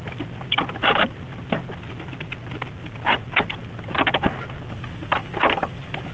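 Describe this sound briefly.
Scattered light clicks and taps from hands handling a wooden bowl blank and the lathe chuck while the workpiece is taken off and remounted, over a faint steady low hum.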